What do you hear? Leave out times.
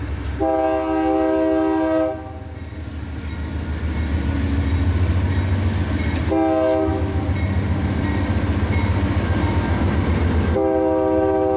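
Union Pacific diesel locomotive hauling a double-stack container train past, its engine's low rumble building as it nears.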